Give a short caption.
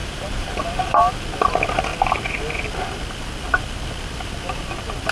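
Underwater sound picked up by a camera lowered beneath lake ice: scattered faint clicks and short squeaky chirps.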